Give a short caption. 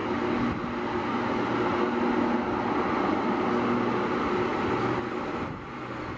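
ATR turboprop airliner's engines and propellers running as it moves past on the ground.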